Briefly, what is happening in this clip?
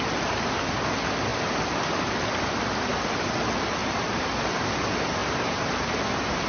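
Water rushing steadily through a breach opened in a beaver dam, a constant foaming flow pouring through the gap.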